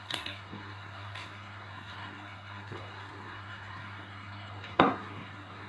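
Fish curry simmering in a wok: a steady bubbling hiss over a low hum. There are a few light clicks, and about five seconds in a single sharp knock, the loudest sound, as a knife and onion are set down on a plastic cutting board.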